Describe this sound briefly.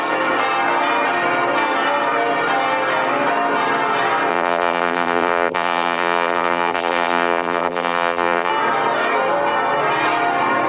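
Full peal of about twenty swinging church bells of the Stiftskirche Herrenberg, heard from inside the belfry close to the bells. Their strikes overlap into a steady, dense ringing with no pause.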